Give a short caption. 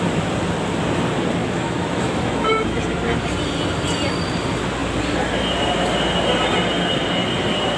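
LRT-1 light-rail train running through an elevated station, heard from on board.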